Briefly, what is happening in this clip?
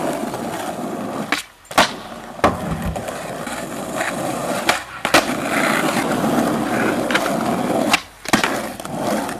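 Skateboard rolling on rough asphalt, its wheels rumbling, broken many times by sharp clacks of the tail popping and the board slapping and clattering on the ground as tricks are tried and missed.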